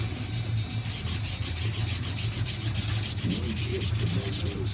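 A pen or crayon scribbling on thin paper as a drawing is coloured in: quick back-and-forth scratchy strokes, several a second, over a steady low hum.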